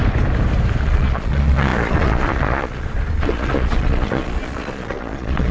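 Mountain bike riding on a dirt forest trail: wind buffeting the on-bike or helmet camera's microphone in a steady low rumble, with rattles and clicks from the bike and tyres on the ground and a stretch of hiss about one and a half seconds in.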